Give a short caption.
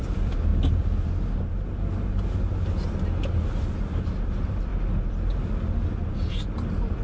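Car interior noise while driving on a wet city street: a steady low rumble of engine and tyres with scattered light clicks.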